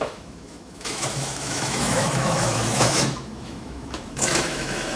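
X-Acto craft knife slicing through packing tape and cardboard on a shipping box, a rasping scrape in two long strokes, the second starting about four and a half seconds in.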